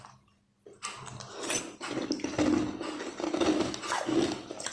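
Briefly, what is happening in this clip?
Close-mic chewing of jelly balls and ice cream: crisp crunchy clicks and wet squelches.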